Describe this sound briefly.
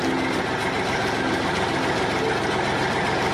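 Tractor engine running steadily, a low rumble with a fast, even pulse.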